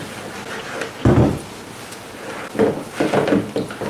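A coconut coir sheet soaked in rice paste being handled in a plastic bowl: a knock about a second in, then several short rustling, squishing noises near the end.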